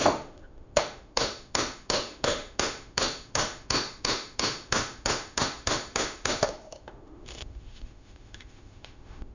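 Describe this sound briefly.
Metal hand tools working the pedal mounting hardware of an electric unicycle.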